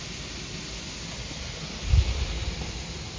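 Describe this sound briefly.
Clicks of a Simrad autopilot controller's rotary knob being pressed.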